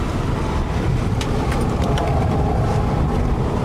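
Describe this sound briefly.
Car running along a road heard from inside its cabin: a steady low engine and road rumble that swells and eases with speed, with scattered sharp clicks.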